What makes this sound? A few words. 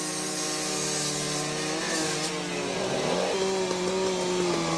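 chainsaw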